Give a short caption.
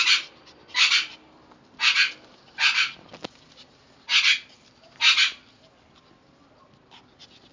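Pomeranian barking: about fourteen short, high-pitched yaps, mostly in quick pairs, for the first three-quarters.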